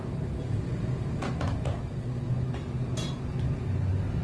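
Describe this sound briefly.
Feteer dough being folded and patted flat by hand on a worktable: a few sharp knocks and clinks, about four in all, over a steady low hum.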